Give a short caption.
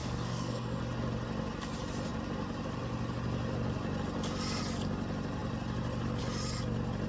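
Belt sander running steadily with a constant motor hum.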